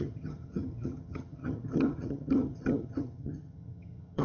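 A screwdriver backing the small pilot-jet cap screw out of a lawn mower carburetor's metal body: a run of light metallic clicks and scrapes, then one sharper click near the end.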